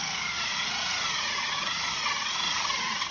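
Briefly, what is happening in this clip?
Electric drill spinning a hole saw through a laminated wooden board: a steady whining cut whose pitch wavers as the load changes.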